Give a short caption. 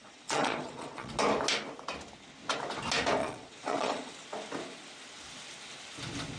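Metal handling noise: sheet steel knocking and scraping against a car body panel, with several sharp knocks.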